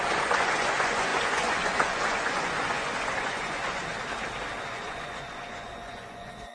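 Applause, a dense patter of many claps that fades gradually and cuts off suddenly near the end.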